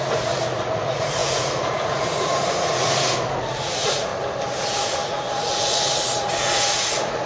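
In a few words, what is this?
steam locomotive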